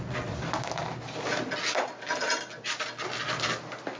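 A scatter of light clicks, clinks and plastic crinkling as a small dog in a plastic cone muzzle is held on a grooming table, with one sharper click about two seconds in.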